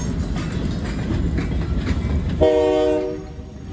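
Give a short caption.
Freight cars rolling past with a steady low rumble and the clicking of wheels over rail joints.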